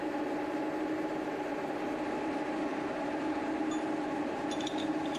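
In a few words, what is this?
milling machine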